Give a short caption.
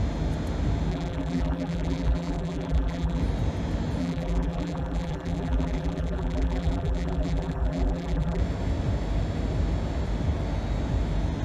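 Steady, unchanging background noise with a low rumble, workshop ambience from running machinery or air movement.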